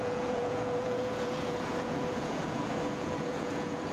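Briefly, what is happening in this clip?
Locomotive-hauled passenger train rolling past on the rails: a steady rumble and running noise of wheels and coaches.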